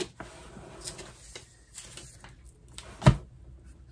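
Paper catalogs and packing being handled and rustled in a cardboard shipping box, with light clicks and one sharp knock about three seconds in.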